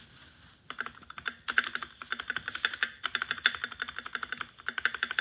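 Spacebar on a compact 60% keyboard pressed rapidly over and over: a fast run of clacks, several a second, starting about half a second in.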